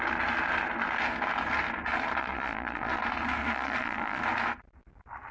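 Raw peanuts being stirred by hand on a plate, the nuts rattling and scraping against the plate and each other. The stirring stops about four and a half seconds in and starts again briefly near the end.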